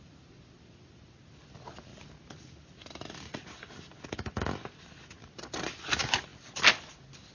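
Pages of a picture book being turned: soft papery rustling with several sharp flicks of the pages, starting about three seconds in.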